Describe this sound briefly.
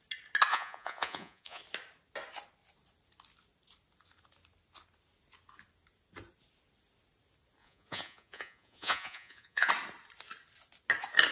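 Hands handling soft modelling clay and slime: plastic clay containers clicking and crinkling as they are opened, and clay being peeled and squished.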